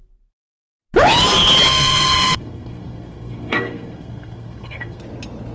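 A loud tone that sweeps up quickly in pitch and holds steady for about a second and a half, then cuts off abruptly; a single sharp click follows.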